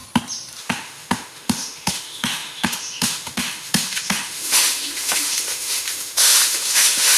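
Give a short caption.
Machete chopping and shaving a green bamboo tube.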